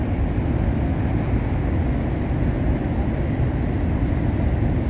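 Niagara's Horseshoe Falls and the rapids above it: water rushing over the brink, a steady deep rumble.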